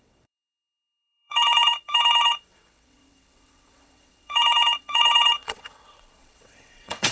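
Telephone ringing in pairs of short rings: two rings, a pause of about two seconds, two more, and another pair starting at the very end. A brief rustling noise comes just before the last pair.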